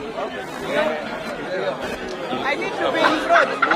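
Crowd chatter: many people talking at once in a large hall.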